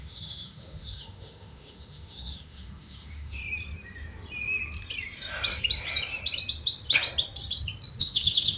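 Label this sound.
finch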